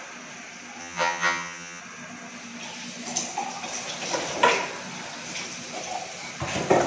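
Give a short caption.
Kitchen knife chopping sweet potato on a cutting board: about ten sharp knocks at irregular intervals, some harder than others.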